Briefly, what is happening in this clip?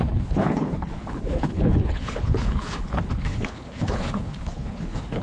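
Wind buffeting the microphone on a small open boat at sea, an uneven low rumble with scattered knocks.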